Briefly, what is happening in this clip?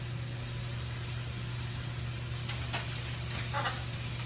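Kitchen tap running steadily into a stainless steel sink, with scattered short splashes and knocks as a blue-and-gold macaw flaps its wings and bathes in the water.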